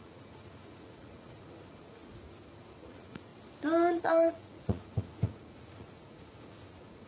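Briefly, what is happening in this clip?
Crickets chirring in a continuous, steady high trill.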